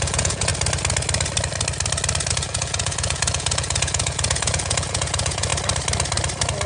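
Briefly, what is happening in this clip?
A 2013 Harley-Davidson Dyna Wide Glide's air-cooled V-twin idling steadily, a low, even rumble.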